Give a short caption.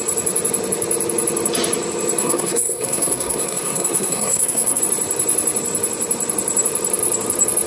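Metal lathe running while its tool bit cuts a steel gearbox part: a steady machining noise with a thin high whine.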